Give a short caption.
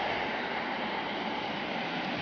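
Eurofighter Typhoon's twin EJ200 jet engines running on the runway with reheat lit: a steady jet rush that eases slightly in level.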